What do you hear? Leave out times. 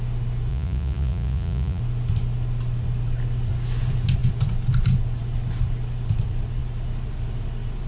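Scattered clicks of a computer keyboard and mouse.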